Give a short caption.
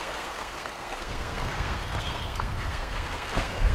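Seaside ambience: sea water washing against a rocky shore in a steady wash, with gusts of wind rumbling on the microphone now and then.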